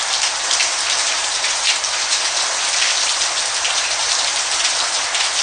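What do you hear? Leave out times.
Steady rain.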